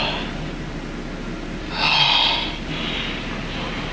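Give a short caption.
A man gasping and breathing hard.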